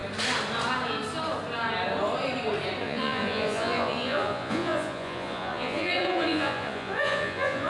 Sevilla, Provinz Sevilla, Spanien - Sevilla - Pizzeria Uoni
At the Pizzeria Uoni. The sound of the location while people order pizza slices and drinks.
international city sounds - topographic field recordings and social ambiences
Sevilla, Spain, 9 October 2016